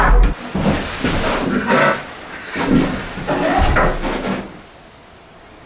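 Wooden kitchen cabinet being shifted and set into place on a wooden plank floor: a run of wooden knocks and scrapes, the loudest right at the start, dying away after about four and a half seconds.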